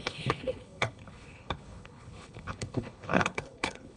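Handling noise of a phone being moved about in the hand: scattered light clicks, knocks and rustles.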